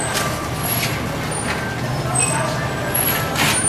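Busy street-alley ambience: a steady engine rumble from passing motor traffic under people's voices talking, with scattered clicks and knocks.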